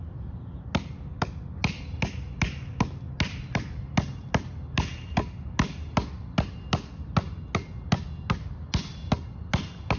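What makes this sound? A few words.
basketball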